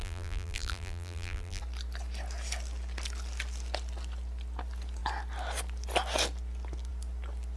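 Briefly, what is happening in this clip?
Close-miked eating sounds of whole steamed fish.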